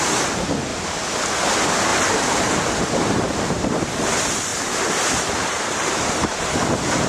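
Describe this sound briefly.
Rushing water and spray along the hull of a Swan 45 racing yacht planing at speed, with wind buffeting the microphone.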